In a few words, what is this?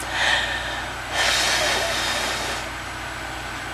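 breathing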